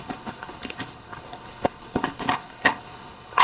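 Light clicks and taps of a clear plastic puck display cube being handled and turned over in the hands, with a louder short clatter near the end.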